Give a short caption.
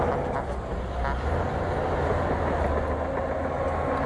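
Heavy diesel engines of a crawler bulldozer and a loaded dump truck running steadily under load as the dozer pushes the truck through mud.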